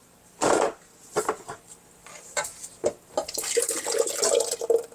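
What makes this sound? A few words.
food processor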